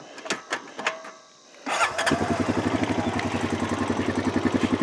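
A few light knocks, then about two seconds in the four-wheeler's (ATV's) engine starts and runs with an even pulsing beat.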